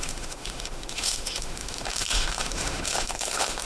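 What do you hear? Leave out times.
A foil trading-card pack wrapper being torn open and crinkled by gloved hands.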